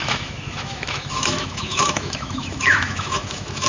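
Scattered light scrapes and taps as a hilsa fish is rubbed in ash, with a faint falling bird chirp about three seconds in.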